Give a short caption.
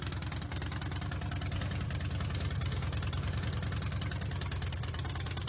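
2006 Harley-Davidson Softail Deluxe trike's 88-cubic-inch (1450 cc) fuel-injected V-twin idling just after a start.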